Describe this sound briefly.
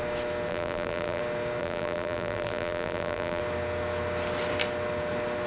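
Steady electrical hum, with a few faint clicks over it.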